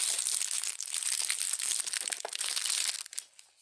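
Parcel packaging being handled and unwrapped by hand: a dense crackly rustle with many small clicks that stops abruptly shortly before the end.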